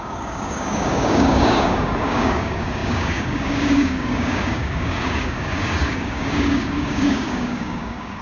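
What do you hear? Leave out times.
Red SBB electric locomotive hauling double-deck passenger coaches approaches and runs through the station at speed.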